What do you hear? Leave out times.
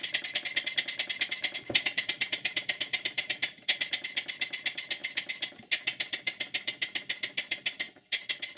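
Stuart Models 5A single-cylinder model steam engine running steadily on compressed air, its exhaust giving a quick, even rhythm of hissing beats, with a few brief breaks.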